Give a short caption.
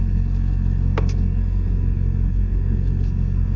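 Semi truck's diesel engine idling, a steady low drone heard inside the sleeper cab.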